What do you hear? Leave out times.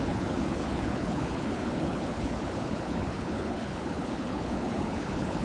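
Sea waves breaking on a rocky shore.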